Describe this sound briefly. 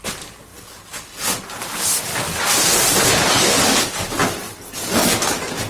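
Large black plastic sheet rustling as it is unrolled, shaken out and dragged across a floor, in several long rushes of noise with a few sharp knocks between them.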